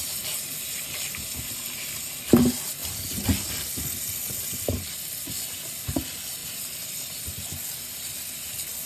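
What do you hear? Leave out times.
Kitchen tap running steadily onto cucumbers in a sink as a hand rubs them clean under the stream, with a few dull knocks as the cucumbers bump against each other and the sink.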